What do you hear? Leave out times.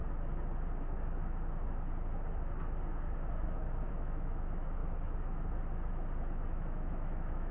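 Iveco Daily truck's diesel engine idling steadily, heard from under the truck.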